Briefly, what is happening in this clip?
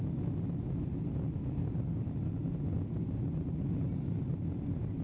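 Steady low rumble inside the cabin of a Boeing 777-200 rolling on the ground, engine and wheel noise blended together.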